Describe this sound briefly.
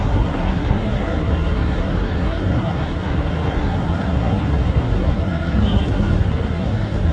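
Motorcycle riding at steady speed on an open road: steady engine hum mixed with road and wind noise.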